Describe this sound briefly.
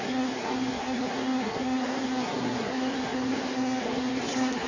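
Steady machine hum inside a passenger train coach: a constant low tone with a fainter higher tone over an even rushing noise.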